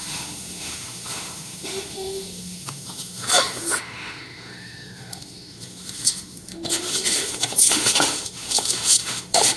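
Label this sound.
rice paddle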